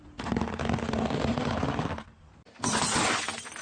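Car tyre rolling over hard, crunchy biscuits: a dense crackling crunch lasting about two seconds. A little later a glass container bursts under the tyre with a sudden loud shatter and tinkle of breaking glass that fades over a second or so.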